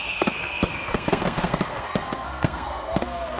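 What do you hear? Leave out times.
Aerial fireworks going off in a dense barrage: rapid overlapping bangs and crackling from bursting shells, with several high whistles that fall in pitch.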